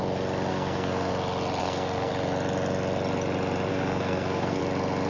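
Einhell self-propelled petrol rotary lawn mower with a Chinese-made single-cylinder engine, running steadily at an even speed with the blade turning.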